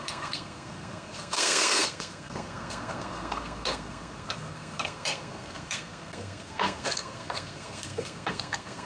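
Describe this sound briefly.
Hand tools clicking and clinking against the metal of a motorcycle transmission as it is fitted.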